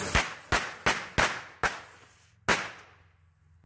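Lightning Bolt Cracker Jacks, ground-spinning jumping jacks that blow up like firecrackers: a spinning hiss, then six sharp bangs in quick succession, the last after a short gap, about three seconds in all.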